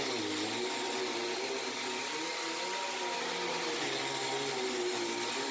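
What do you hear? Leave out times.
Bissell PowerForce bagless upright vacuum running on carpet.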